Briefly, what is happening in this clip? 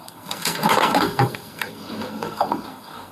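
Scattered light clicks and taps.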